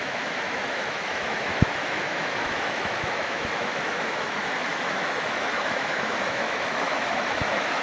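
Steady rushing of a stream, slowly getting a little louder, with one sharp click about one and a half seconds in and a few fainter knocks later.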